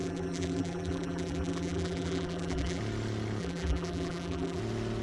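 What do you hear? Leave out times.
Gleaner combine harvesters running in the field: a steady, loud, low engine and machinery hum.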